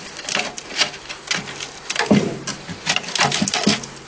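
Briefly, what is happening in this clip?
A hand tool prying and scraping around the lid of a metal bucket of old roofing tar, making irregular metallic clicks and scrapes as the lid is worked loose.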